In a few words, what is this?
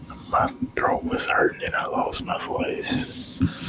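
whisper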